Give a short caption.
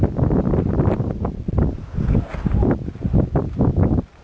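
Wind buffeting the camcorder's microphone in low, rumbling gusts.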